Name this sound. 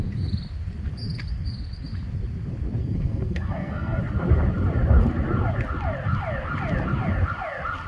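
siren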